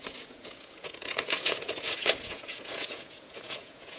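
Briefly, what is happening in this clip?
Scissors snipping through a sheet of paper in short, irregular cuts, with the paper rustling and crinkling as it is turned in the hands.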